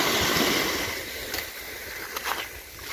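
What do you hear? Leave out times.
Small waves on a calm sea breaking and washing up a fine-pebble shore.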